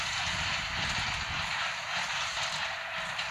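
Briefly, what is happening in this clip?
Case IH Maxxum 115 tractor and Massey Ferguson small square baler working in straw: a steady engine rumble under the baler's mechanical hiss, with a few sharper knocks from the baling mechanism.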